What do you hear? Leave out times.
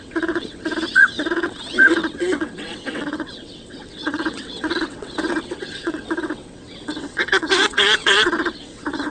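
Northern pintail ducks calling.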